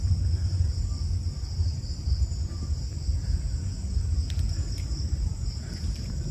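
Night insect chorus, crickets among them, a steady high-pitched drone over a low rumble, with a few faint clicks about four and a half seconds in.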